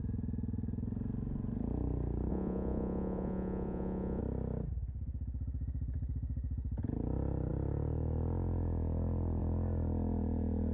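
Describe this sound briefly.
Yamaha Grizzly ATV's single-cylinder four-stroke engine running under way, its revs rising and falling with the throttle.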